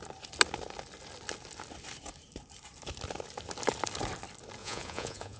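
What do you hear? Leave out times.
Chunks of dry yellow dirt snapped and crumbled by hand, crumbs falling into a bucket of water: continuous gritty crunching and crackling with a few sharp, loud snaps.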